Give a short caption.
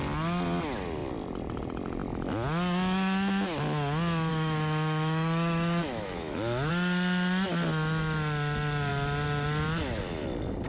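Muffler-modified Stihl top-handle two-stroke chainsaw revved to full throttle in five runs.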